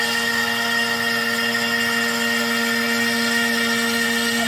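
CNC router spindle at 12,000 rpm with a steady whine, its end mill cutting a shallow pass through MDF at a 50 inch-per-minute feed.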